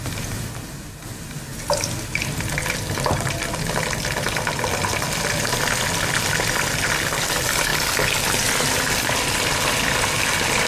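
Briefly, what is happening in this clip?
Sliced onions frying in hot oil in a pan, with pieces of boiled mutton added; a few knocks early on.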